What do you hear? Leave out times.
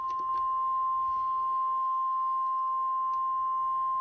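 A few quick clicks.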